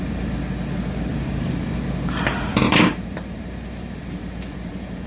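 Scissors snipping through tangled ribbon and string, a short loud burst of a few quick cuts about two and a half seconds in, over a steady low hum.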